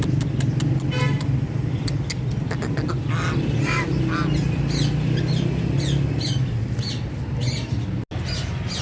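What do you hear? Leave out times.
Steady low rumble of road traffic.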